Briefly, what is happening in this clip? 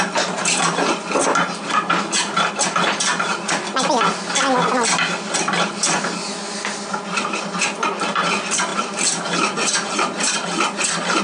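Handmade wooden hand plane pushed stroke after stroke along a board, its iron shaving off curls of wood with a rasping scrape on each pass.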